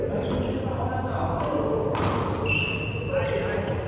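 Badminton rally in a large sports hall: several sharp racket strikes on the shuttlecock and footfalls at uneven intervals. A brief high shoe squeak on the court floor comes about two-thirds of the way in, and voices can be heard in the background.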